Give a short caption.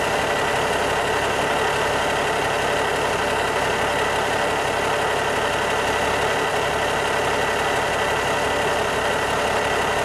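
Cummins ISX 525 inline-six diesel engine of a Kenworth T660 idling steadily.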